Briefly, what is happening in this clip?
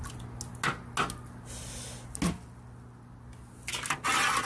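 Soy sauce splashing and dripping back into a large aluminium pot as the simmered ingredients are lifted out with a mesh strainer, in a few separate pours, with a few sharp clinks of metal. A steady low hum runs underneath.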